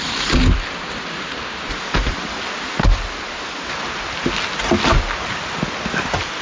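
Scattered short knocks and rustles over a steady faint hiss, with one sharp knock a little under halfway through.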